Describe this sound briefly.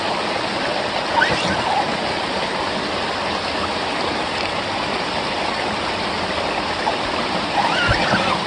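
Small waterfall rushing and splashing over rocks in a steady rush, with a few brief high squeaks now and then.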